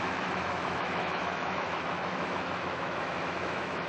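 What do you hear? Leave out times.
Train in motion.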